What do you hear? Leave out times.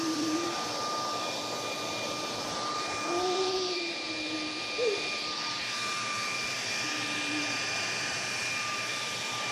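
Steady rushing air with a constant high-pitched whine from a small electric blower motor.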